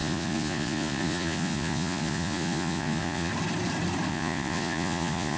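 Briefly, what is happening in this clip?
Kubota DC-93 combine harvester's diesel engine running steadily under load while it harvests rice, its tracks sunk in soft mud.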